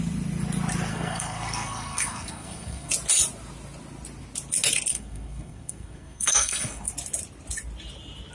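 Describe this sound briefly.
Metal hand tools and the cam timing sprocket clinking against a Bajaj Boxer motorcycle's cylinder head as the sprocket is pulled free of the slackened timing chain: a few scattered sharp metallic clicks.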